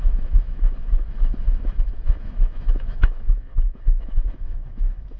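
Running footsteps and the knocks and rattle of gear, over a heavy low rumble of wind and jostling on the body-worn camera's microphone, with a single sharp click about three seconds in.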